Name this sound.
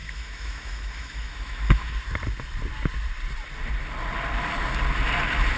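skis on snow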